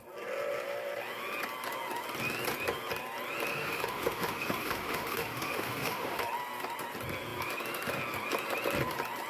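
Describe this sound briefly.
Electric hand mixer running, its beaters churning thick banana bread batter in a stainless steel bowl, with frequent clicks of the beaters against the bowl.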